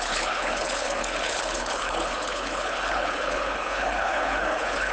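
Juice being poured from a plastic container into a glass mug, a steady stream splashing and gurgling into the liquid.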